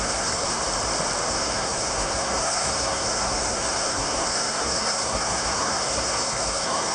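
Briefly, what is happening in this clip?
River rapids rushing steadily: broad whitewater noise from water pouring over rocks.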